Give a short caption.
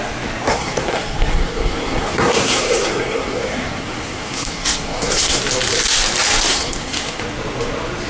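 Hands handling a trading-card hobby box and its foil-wrapped card packs: scattered crinkles and rustles.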